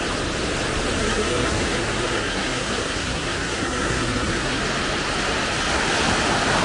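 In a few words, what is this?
sea waves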